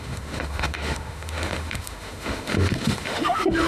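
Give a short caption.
Bananas being bitten and peeled with the teeth: scattered sharp knocks and clicks as the fruit is pushed against a wooden tabletop, with mouth noises.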